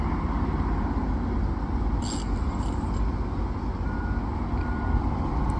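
Steady low rumble of wind buffeting the microphone, with a brief high hiss about two seconds in.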